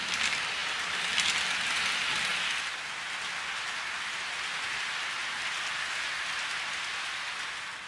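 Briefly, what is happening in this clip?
HO scale model freight train rolling over Kato Unitrack and through a 90-degree diamond crossing: a dense, rain-like rattle of small metal wheels on the rails, with clicks as wheels cross the diamond.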